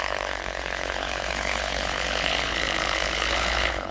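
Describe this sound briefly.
Side-by-side UTV engine running hard as it spins through deep snow.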